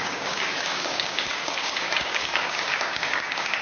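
A crowd applauding: many hands clapping at once, the clapping thinning out near the end.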